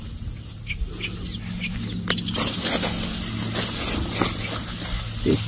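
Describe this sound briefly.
Tall grass rustling and crackling as it is handled and walked through, many small crackles with a low steady hum underneath.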